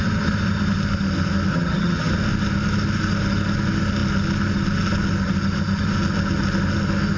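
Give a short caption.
DJI F550 hexacopter's six brushless motors and propellers, heard from the GoPro mounted on the craft.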